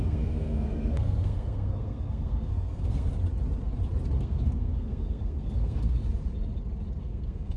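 A motor vehicle running, a steady low engine and road rumble.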